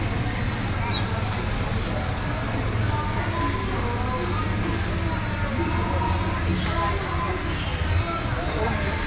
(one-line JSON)
{"title": "Peace Memorial Park, Taiwan - Memorial Day rally", "date": "2014-02-28 15:37:00", "description": "228 rally to commemorate the anniversary event .Sunny afternoon\nPlease turn up the volume a little\nBinaural recordings, Sony PCM D100 + Soundman OKM II", "latitude": "25.04", "longitude": "121.51", "timezone": "Asia/Taipei"}